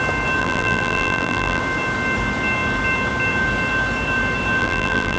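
Locomotive air horn sounding one long, steady blast, several notes held together as a chime chord.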